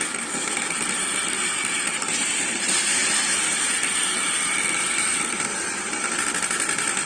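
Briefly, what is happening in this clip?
Small 775 DC motor spinning at high speed with a drill bit on its shaft, boring holes into a white board: a steady, hissy high whine.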